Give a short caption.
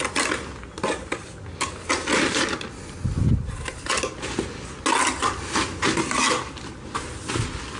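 Steel trowel scraping and tapping wet mortar into the joints between hollow ceramic breeze blocks, in irregular scrapes and sharp knocks.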